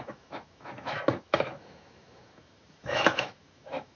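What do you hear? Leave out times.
Small hard-plastic McDonald's Changeables food toys being handled and transformed: scattered clicks, snaps and short rubs of plastic parts, with quiet gaps between them.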